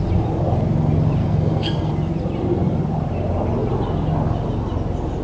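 Outdoor ambience: a steady low rumble with a few faint, short bird chirps, one sharper chirp about one and a half seconds in.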